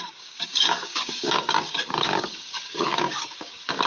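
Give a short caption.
Metal spoon scraping and clinking against the inside of a metal cooking pot in irregular stirring strokes, over a steady sizzle of onions frying in oil until brown.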